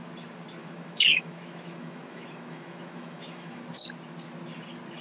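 Three short high-pitched chirps, the first about a second in, the second about three and a half seconds in and the last near the end, over a steady low hum.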